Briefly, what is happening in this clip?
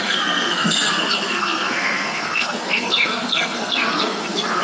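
Wild birds calling outdoors.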